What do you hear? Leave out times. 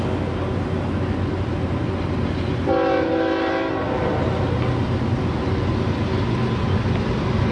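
Freight diesel locomotive's multi-chime air horn sounding the grade-crossing pattern: two long blasts, a short one.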